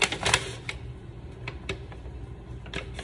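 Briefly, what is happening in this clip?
Paper instruction sheet handled and rustled, with scattered light clicks.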